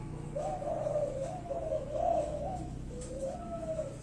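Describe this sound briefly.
Spotted dove cooing.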